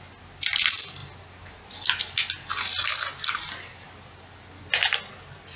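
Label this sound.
candy wrapper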